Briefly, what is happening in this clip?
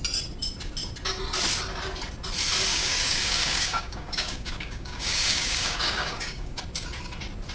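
Clinks and clatter of metal parts and tools being handled.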